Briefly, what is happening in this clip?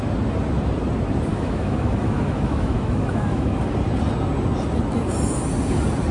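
Steady low rumble of a large airport terminal hall's background noise, with faint distant voices mixed in.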